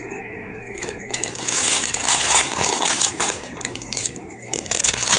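Clear plastic wrapper crinkling as it is handled, in two spells of faint rustling: the first starting about one and a half seconds in, the second near the end.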